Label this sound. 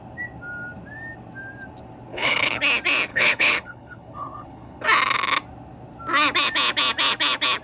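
macaw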